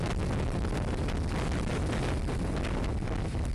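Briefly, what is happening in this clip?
Wind buffeting the microphone on the open deck of a passenger boat under way: a loud, steady rumble of wind, with the boat's running and the water beneath it mixed in.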